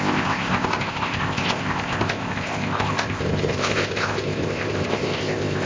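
Battered pieces deep-frying in hot oil: a steady sizzle with scattered crackles and pops.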